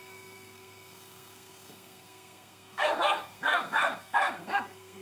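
Cockapoo puppy barking about six times in quick succession, starting about three seconds in, over a faint steady hum.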